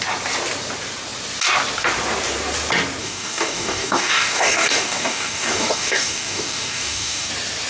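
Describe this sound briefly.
Handling noises: scattered sharp clicks, taps and short rustles of hands working a plastic circulator fan and a paper instruction manual.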